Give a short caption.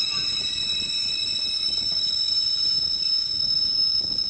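Kawasaki B-IV subway train rounding a tight loop curve, its steel wheels squealing against the rail in several high-pitched tones that shift and overlap over the rumble of the wheels on the track. The squeal comes from wheel flanges grinding on the sharp curve.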